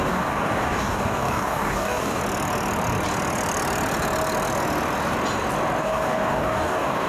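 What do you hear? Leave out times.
Steady outdoor hum of road traffic, even and unbroken.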